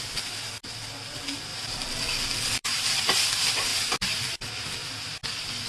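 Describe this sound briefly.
Chopped vegetables sizzling in hot oil in a wok-style pan, with a steel spatula scraping and stirring them.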